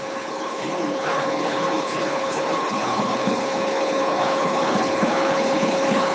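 Arc welding equipment: a brief crackle of a stick-welding arc right at the start, then a steady machine hum with a constant high whine.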